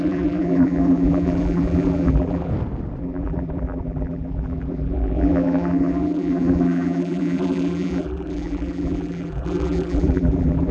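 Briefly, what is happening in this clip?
Kawasaki KX250F's four-stroke single-cylinder engine ridden hard, its pitch climbing again and again as it accelerates and falling back as the throttle is closed, with a few brief lulls.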